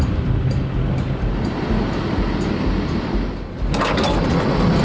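Steady low rumble and water noise of a sailing yacht underway. It changes abruptly about four seconds in to louder, rushing wind and water noise.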